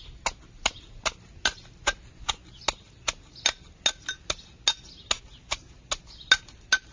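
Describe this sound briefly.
Knife cutting into firm, unripe green plums.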